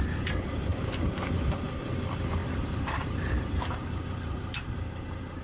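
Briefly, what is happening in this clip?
A vehicle engine running at low revs as it is backed up slowly, with scattered clicks and knocks.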